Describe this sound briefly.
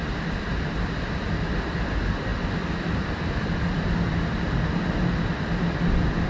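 Steady background noise: a low rumble with hiss over it and a faint, thin high tone, unchanging throughout.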